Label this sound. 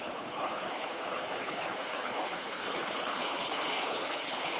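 semi truck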